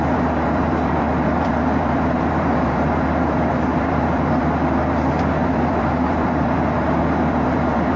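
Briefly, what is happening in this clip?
Steady cabin noise of a Boeing 737-800 in flight, heard from inside the cabin: the CFM56-7B turbofan engines' drone and the rush of airflow, with a constant low hum underneath.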